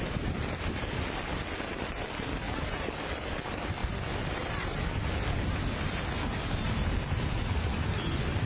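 Floodwater rushing down a street in a steady wash of noise, with wind buffeting the phone's microphone. It grows a little louder in the second half.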